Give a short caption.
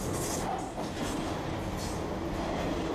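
Freight train cars (boxcars and autoracks) passing close at speed: a steady rumble of steel wheels on rail, with clatter over the rail joints and repeated short, high metallic squeals from the wheels.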